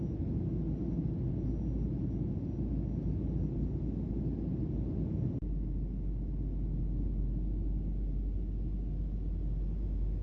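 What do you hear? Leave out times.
Steady low rumble of a Boeing 737-500's cabin in flight during descent: the CFM56-3 turbofans and the airflow over the fuselage.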